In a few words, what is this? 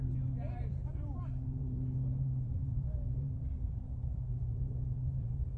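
crowd voices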